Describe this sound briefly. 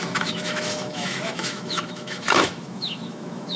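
Cardboard packaging rustling and scraping as a glass mason-jar candle with a metal lid is worked out of its cardboard divider insert.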